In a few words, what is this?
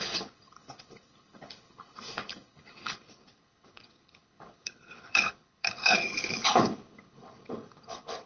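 fork on bowl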